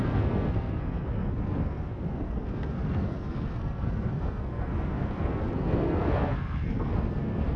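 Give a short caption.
Wind buffeting the camera microphone during a ski descent, with the hiss of skis sliding over packed snow beneath it. The noise is loud and steady, with only small swells.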